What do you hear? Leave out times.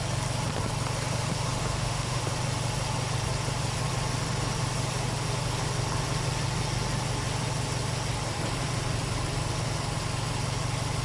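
Subaru Impreza WRX STi's turbocharged EJ20 flat-four engine idling steadily.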